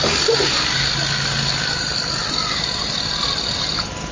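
The small DC motor of a homemade toy tractor runs under power as the tractor drives along, giving a steady high-pitched whine over a faint low hum. The whine cuts off about four seconds in.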